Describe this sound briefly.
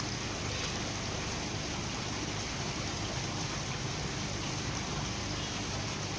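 Steady rushing and splashing of pond water in a koi holding cage crowded with fish.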